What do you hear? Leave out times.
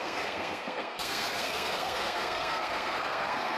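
Peppercorn A1 Pacific steam locomotive 60163 Tornado passing at speed.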